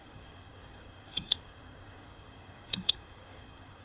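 Computer mouse button clicked twice, about a second and a half apart. Each click is a quick press-and-release pair.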